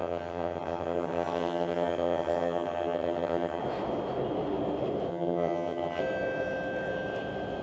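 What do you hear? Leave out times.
Kawasaki C151 metro train running between stations, a steady rumble of wheels on rail with scattered clicks. A thin steady high whine comes from its Mitsubishi Electric GTO chopper traction equipment.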